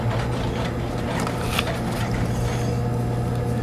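The salvaged electric motor of a homemade power hammer running, with a steady low hum as it drives the belt and pulleys. A few faint clicks come from the mechanism.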